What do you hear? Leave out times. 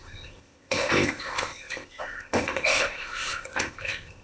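A metal spoon scraping and clinking against a nonstick karahi as mutton pieces in spice and yoghurt masala are stirred, in many short irregular strokes.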